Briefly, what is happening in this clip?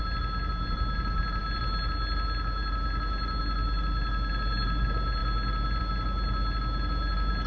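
Railway level-crossing warning bell ringing continuously while the barriers are down.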